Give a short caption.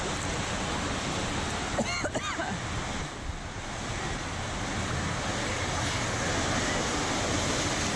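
Steady rush of water gushing from water-slide outlets into a splash pool, heard from a camera at the water's surface.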